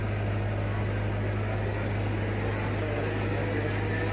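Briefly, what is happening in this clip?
A steady low mechanical drone, like a distant engine, holding one unchanging hum with a rushing noise over it. No vehicle passes close by.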